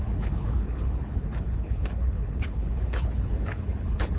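A steady low rumble with a faint hum, over footsteps clicking on pavement about every half second to a second.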